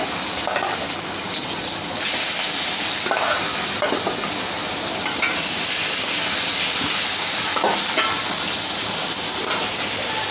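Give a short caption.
Marinated katla fish pieces sizzling as they shallow-fry in hot oil in an aluminium kadhai.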